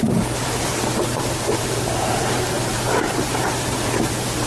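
Foam packing and a plastic bag being handled in a cardboard box: a sharp knock right at the start, then short, scattered handling noises.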